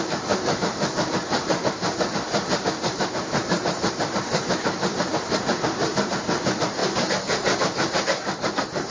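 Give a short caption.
Bulleid Battle of Britain class Pacific 34053 Sir Keith Park's three-cylinder exhaust chuffing under way, a fast, steady beat heard right beside the smokebox and chimney.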